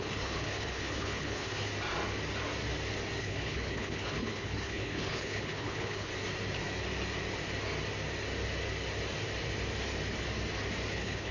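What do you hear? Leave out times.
Steady low hum and hiss with a thin, faint high whine.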